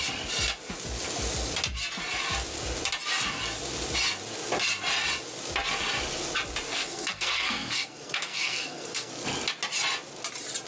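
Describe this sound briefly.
Fried rice sizzling on a steel flat-top griddle, just seasoned with soy sauce, while two metal spatulas scrape, chop and toss it, with frequent clacks of the blades on the steel.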